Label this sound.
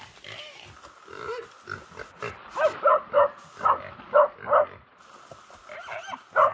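pig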